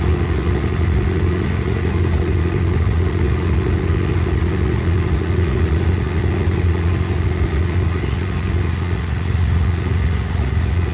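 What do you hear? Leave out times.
2009 Chevrolet Cobalt SS's turbocharged 2.0-litre four-cylinder idling from cold, heard from behind at the exhaust. The idle note is steady.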